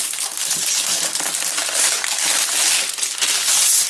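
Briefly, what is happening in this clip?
Clear plastic shrink wrap being torn and peeled off a cardboard box, crinkling and crackling irregularly with a few sharper tearing sounds.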